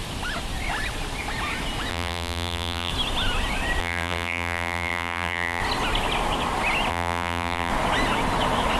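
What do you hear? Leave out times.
Birds chirping in many short, high calls over a loud rushing wind noise on an outdoor nest-camera microphone.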